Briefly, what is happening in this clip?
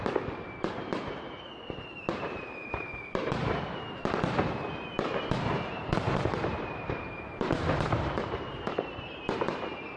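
Starmine fireworks barrage.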